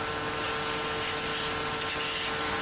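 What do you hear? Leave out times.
Charcoal stick scratching over drawing paper in short, irregular strokes, laying in shading tone; faint.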